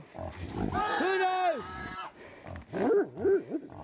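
Caught feral pig squealing as hunting dogs hold it: one long squeal about a second in, then a run of short squeals near the end.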